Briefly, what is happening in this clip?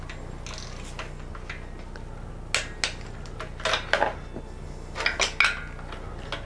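Metal hand tools clinking and clanking in irregular sharp strikes over a low steady hum: a hex socket and wrench being worked onto the cylinder-head studs of a Porsche 911S flat-six engine.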